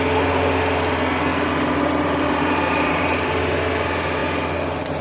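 Kubota DC70 combine harvester's diesel engine running steadily as the machine crawls forward on its tracks.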